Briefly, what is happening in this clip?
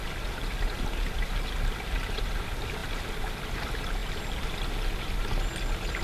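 Water trickling and flowing steadily.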